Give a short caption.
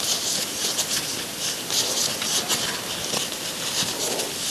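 Crochet hook and yarn rustling and scratching as single crochet stitches are worked close to a clip-on microphone.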